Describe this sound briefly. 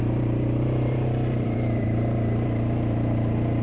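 Quad ATV engine heard close up while riding.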